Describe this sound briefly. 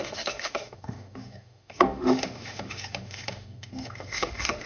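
Wire whisk beating thin crepe batter in a bowl as milk is worked in: a fast, steady run of clicking and sloshing strokes.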